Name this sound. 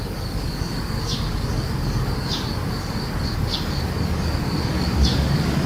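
insect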